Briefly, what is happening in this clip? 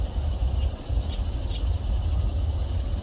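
Steady chorus of insects chirring in a garden, over a continuous low rumble.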